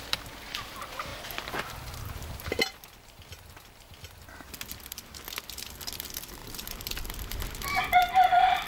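A rooster crows once near the end, one long call. Earlier there are scattered clicks and a sharp knock about two and a half seconds in.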